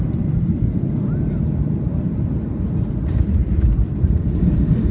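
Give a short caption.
Cabin noise of a Boeing 737-800 landing.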